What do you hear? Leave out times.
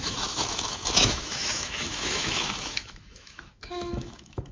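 Tissue paper crinkling and rustling as it is pulled back from a boxed item inside a paper shopping bag.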